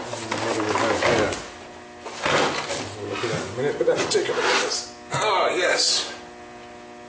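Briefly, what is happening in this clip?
Cardboard box and packing rustling as a drilled and slotted steel brake rotor is lifted out and handled.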